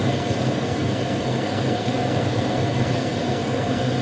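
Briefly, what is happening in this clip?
Chicken and broccoli stir-fry sizzling steadily in a wok as it is stirred, over a steady low hum. Scattered clicks of the utensils against the pan.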